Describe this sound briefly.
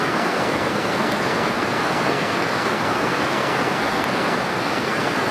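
Steady, loud rush of water, an even hiss without pitch.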